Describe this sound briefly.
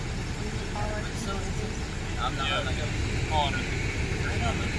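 Indistinct voices of people talking at a distance, in short scattered phrases, over a steady low rumble.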